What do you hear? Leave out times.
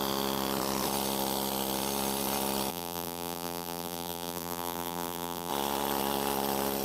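Pneumatic needle scaler buzzing steadily against cast-iron power hammer parts, knocking off rust and old paint.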